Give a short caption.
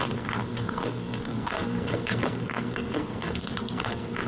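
Close-miked chewing of kohakutou, Japanese crystal candy cubes.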